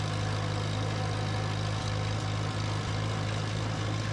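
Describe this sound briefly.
A heavy farm engine runs steadily with a low hum.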